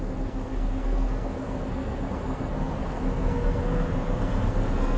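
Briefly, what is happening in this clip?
Loaded BelAZ mining haul truck driving past close by.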